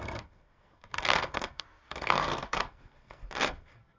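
Old pop-up camper canvas rustling and scraping as it is pulled down off the roof framing, in four separate bursts.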